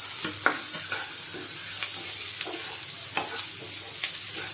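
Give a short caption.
Garlic prawns sizzling in oil in a nonstick frying pan on low heat, while a wooden spatula stirs them. Irregular scrapes and knocks of the spatula on the pan sound over the steady sizzle.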